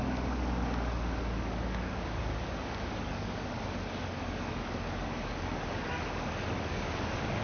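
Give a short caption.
City street traffic noise: a steady wash of passing vehicles.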